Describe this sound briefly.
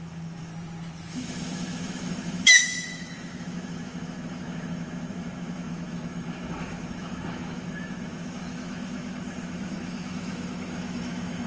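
ЭР-series electric suburban train humming steadily as it stands at the platform.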